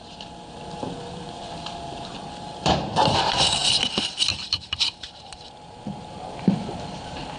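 Handling noise and parts and tools clattering and knocking on a workbench: a cluster of sharp knocks from about three to five seconds in, then one more knock, over a faint steady hum.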